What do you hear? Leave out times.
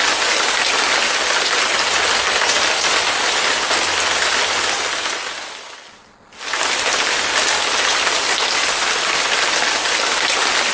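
Recorded rain, a steady patter with scattered individual drops.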